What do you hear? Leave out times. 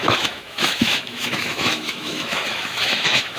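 Black plastic bubble wrap being handled and pulled off a cardboard box, giving irregular crinkling and crackling with many sharp clicks.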